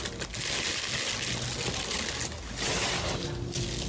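Thin yellow wrapping paper crinkling and rustling in the hands as a package is unwrapped, coming in several irregular spells of rustling.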